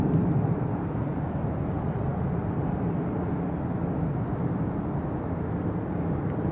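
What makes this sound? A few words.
engine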